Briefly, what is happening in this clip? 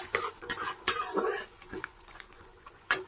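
A metal spatula stirs and scrapes moong dal and peanuts frying in hot oil in a metal kadai, over a steady sizzle.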